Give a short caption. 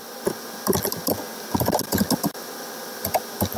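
Typing on a computer keyboard: irregular clusters of keystroke clicks as a shell command is typed, with short pauses between the bursts.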